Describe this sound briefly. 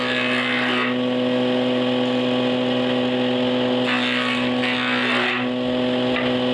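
Combination jointer and table-saw woodworking machine running with a steady electric hum.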